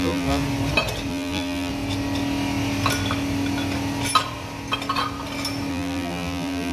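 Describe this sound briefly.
Scattered metal clinks and knocks of a steel cylinder-liner puller being set on and worked in a bore of a bare truck engine block, over a steady low hum.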